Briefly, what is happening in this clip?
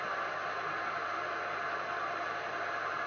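CNC milling machine's spindle running steadily while a drill bit cuts into the induction-hardened steel bedway of a Harrison M300 lathe.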